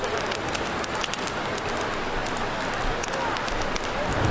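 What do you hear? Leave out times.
Steady rush of fast, turbulent river water, with people's voices over it.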